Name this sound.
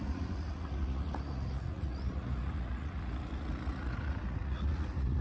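tennis ball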